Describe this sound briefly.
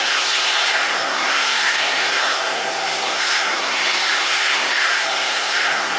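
American Dryer eXtreme Air high-speed automatic hand dryer blowing.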